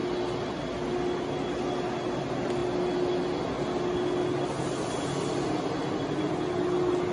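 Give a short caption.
Steady hum and rumble of a 413 series electric train standing at the platform with its doors open, its idling onboard machinery giving a humming tone that comes and goes.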